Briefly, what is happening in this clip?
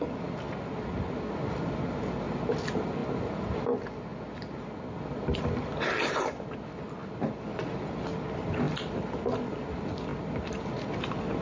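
Close-up wet chewing of a hand-fed mouthful of pancit canton noodles and rice.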